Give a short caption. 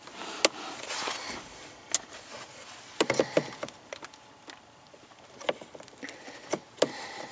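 Scattered sharp clicks and small knocks of hard plastic and metal pliers as a shifter cable end with a new bushing is worked and pressed onto the shifter pin.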